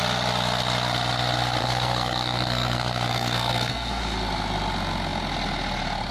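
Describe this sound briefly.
International 453 tractor's diesel engine running under load while pulling a plough.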